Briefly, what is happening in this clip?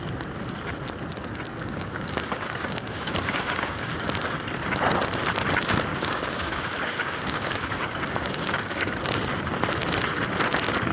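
Mountain bike tyres rolling over ice and crusted snow: a continuous crackling hiss.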